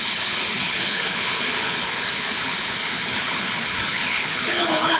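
Hair dryer blowing steadily.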